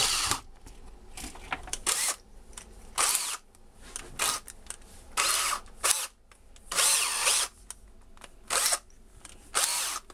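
Power drill with a screwdriver bit running in about a dozen short, uneven bursts, driving the terminal screws on an electrical switch.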